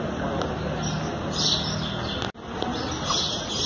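Small birds chirping in short repeated bursts over a steady low background hum; the sound cuts out for an instant a little past the middle.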